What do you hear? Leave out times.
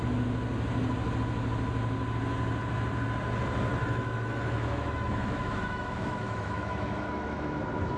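Freightliner Class 66 diesel locomotive passing with an intermodal container train.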